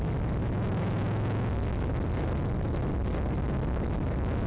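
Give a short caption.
Yamaha XVS1300's V-twin engine running under way.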